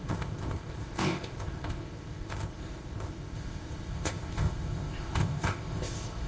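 Playing cards being handled: a handful of short sharp clicks and snaps at irregular spacing, the loudest just under a second in.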